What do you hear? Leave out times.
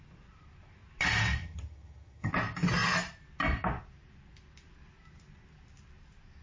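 Flat of a Chinese cleaver slapping down on garlic cloves on a wooden cutting board, crushing them.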